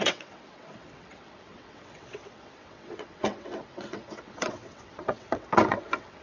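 A series of irregular sharp knocks and clatters, one near the start and then a dense run of about a dozen in the second half, the loudest late on, like objects being handled and set down.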